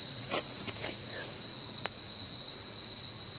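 Crickets trilling in a steady, faint, high-pitched chorus, with a few faint clicks.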